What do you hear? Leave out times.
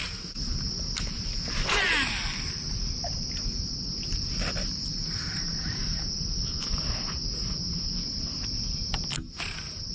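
Steady, high-pitched drone of insects.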